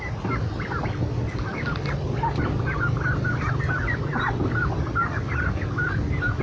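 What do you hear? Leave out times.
A flock of white domestic ducks calling together.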